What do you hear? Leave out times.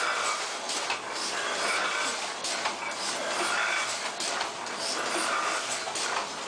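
Vintage Heidelberg Windmill letterpress platen presses running in production.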